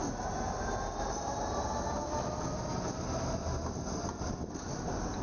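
Diesel-hauled passenger train passing close by: a DRS Class 66 and the Class 31 D5631 locomotives, then coaches, with a steady rumble of wheels on rail and the engine tones sliding gradually lower as the locomotives go by. Later come a few sharp clicks of wheels over rail joints.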